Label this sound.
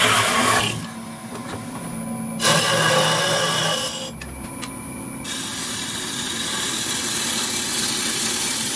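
wood lathe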